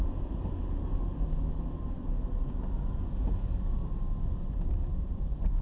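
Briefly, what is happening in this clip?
Steady low rumble of a car driving on a wet road, engine and tyre noise heard from inside the cabin.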